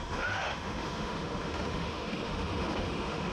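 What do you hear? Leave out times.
Electric motor and propeller of an E-flite Air Tractor RC plane whining steadily at low throttle while taxiing.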